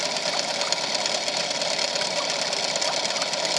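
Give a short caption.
Toy washing machine's small motor spinning its drum, with a rock and plastic beads tumbling and rattling inside.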